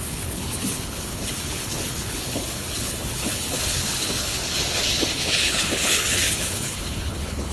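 Outdoor ambience: a soft, even hiss that swells about halfway through and eases off near the end, with a few faint ticks.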